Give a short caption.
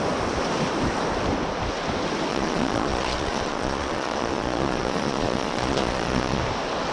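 Steady rush of whitewater rapids churning around a whitewater kayak, with the splash of paddle strokes in it. Wind buffets the camera microphone.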